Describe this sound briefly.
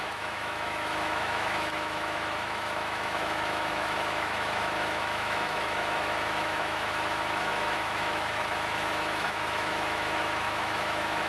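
Stick welding arc crackling steadily from a small inverter welder with a 2.6 mm electrode, over the steady running of a Multipro GG 3900 portable generator carrying the welder's load.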